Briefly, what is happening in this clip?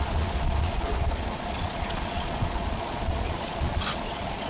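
Outdoor scrub-jungle ambience: insects drone steadily at a high pitch over a pulsing insect chirp.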